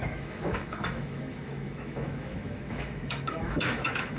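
China plates clinking as a stack of porcelain dinnerware is handled: scattered light clinks, with a sharper one near the end.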